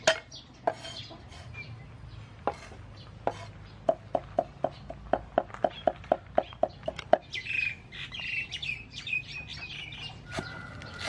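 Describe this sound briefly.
Cleaver chopping green onions on a wooden chopping board: sharp, even knocks.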